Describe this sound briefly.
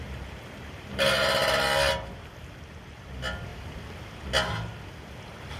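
5th-gen Toyota 4Runner's 4.0 L V6 running at a low crawl as the truck picks its way down into and through a rocky creek, over a steady wash of running water, with a few short knocks.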